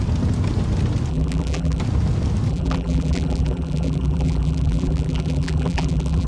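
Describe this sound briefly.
Wood fire burning, with sharp pops and crackles from the logs at irregular intervals over a steady low rush of flame.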